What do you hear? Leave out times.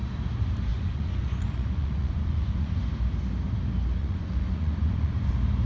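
Freight train of tank cars rolling past, a steady low rumble of wheels on rail.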